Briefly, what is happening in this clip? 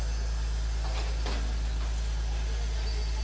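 Diesel engine of a mobile crane running steadily during a heavy tandem lift: a continuous low rumble.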